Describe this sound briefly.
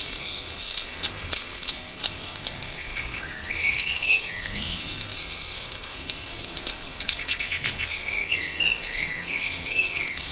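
A European hedgehog eating from a plate, with an irregular run of small crunches, clicks and wet smacking sounds as it chews.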